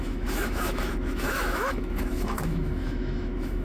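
Rubbing and rustling of a diamond painting canvas being handled and shifted against its board, with one sharp click about two-thirds of the way through.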